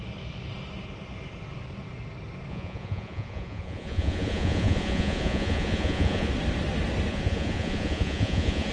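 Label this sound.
jet engine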